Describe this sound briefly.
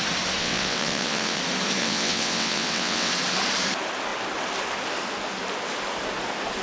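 Outboard-powered boats running at speed: a steady low engine drone over rushing, churning wake water, with wind on the microphone.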